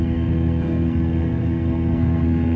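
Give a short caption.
Steady drone of a jet airliner's engines heard inside the passenger cabin during the climb after take-off, made of several steady low hums with a fainter whine above them.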